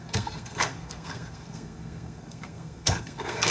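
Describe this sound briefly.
A few light clicks and knocks, about four, from hands and tools working parts inside an open desktop computer case, over a faint steady low hum.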